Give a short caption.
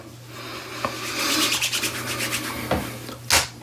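Hands rubbing face lotion between the palms and onto the skin, a quick run of rubbing strokes.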